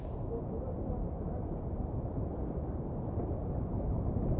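Rushing whitewater heard from underwater: a loud, muffled, low rumble of the river. The higher splash and hiss cut off suddenly right at the start, as the camera goes under.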